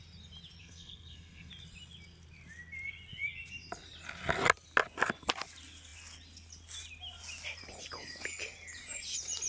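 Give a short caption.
Songbirds singing outdoors, several overlapping songs with chirps and fast high trills, over a low steady hum.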